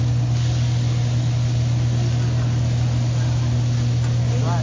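Chicken and shrimp sizzling on a hot hibachi griddle, a steady hiss that grows a little stronger about half a second in, over a constant low hum.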